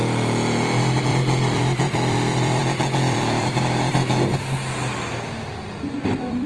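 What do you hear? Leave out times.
Modified John Deere pulling tractor's diesel engine running hard as it drags the weight sled down the track, its pitch shifting as the pull goes on.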